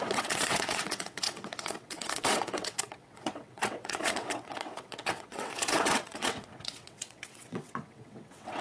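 A thin plastic cereal-bag liner crinkling and rustling inside a cardboard box as it is handled and cut open with scissors. It comes in irregular bursts of crackle with short pauses between them.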